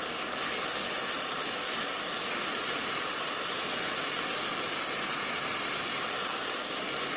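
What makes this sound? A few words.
welding torch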